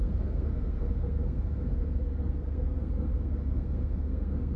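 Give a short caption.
Steady low rumble of a car under way, with engine and tyre-on-road noise and a faint constant hum above it.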